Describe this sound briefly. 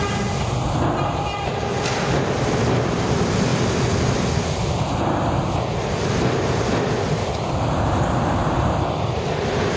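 New York City subway trains running through an underground station.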